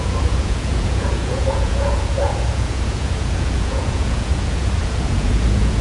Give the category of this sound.
Soundscapes > Urban